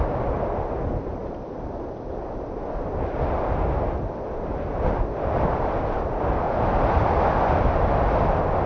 Meyrueis, France - Wind in fir
An isolated fir is suffering in a strong wind.
30 April 2016